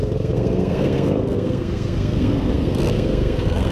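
Motorcycle engines running together: a Husqvarna 701's single-cylinder engine right under the rider, with other supermoto and dirt-bike engines idling around it. One engine revs briefly with a rising pitch about half a second in.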